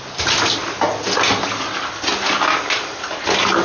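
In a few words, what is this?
footsteps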